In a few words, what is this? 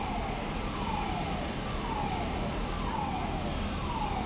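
warning signal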